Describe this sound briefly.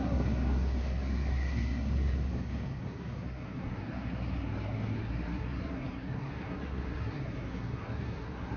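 Street traffic.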